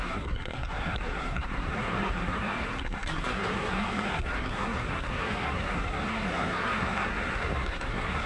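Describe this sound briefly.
Iveco Stralis loader-crane truck's diesel engine running steadily with a steady low hum, driving the hydraulic crane as it hoists a load.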